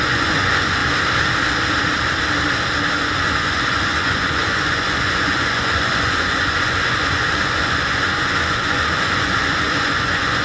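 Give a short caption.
Steady rush of wind on the microphone and road noise from a SYM Joymax GTS 250 Evo maxi-scooter cruising at a constant speed, with the low hum of its single-cylinder engine underneath.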